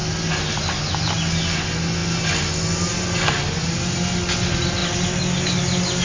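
Steady low motor drone that slowly grows louder, with faint short high chirps of birds over it.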